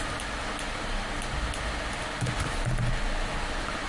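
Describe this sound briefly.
Irregular clicking of computer keyboard keys and a mouse as shortcuts are pressed.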